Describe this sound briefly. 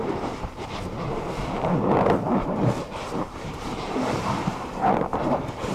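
A foam-soaked car-wash sponge squeezed and kneaded by gloved hands in a basin of sudsy detergent water: repeated wet squelching and sloshing of thick lather, swelling and easing with each squeeze.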